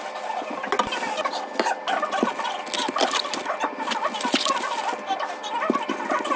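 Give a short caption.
Chef's knife chopping cabbage on a cutting board.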